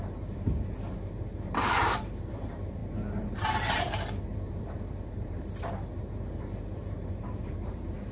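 A bricklaying trowel scraping mortar against brickwork in a few short strokes, after a single knock about half a second in.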